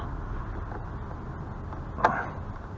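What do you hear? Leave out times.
Hands working a part at a scooter's handlebar over steady low background noise.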